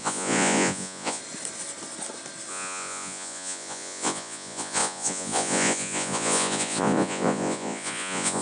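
Plastic DVD cases being handled and shuffled through: short sliding scrapes and sharp clacks as cases knock against one another, with two loud clacks about halfway through.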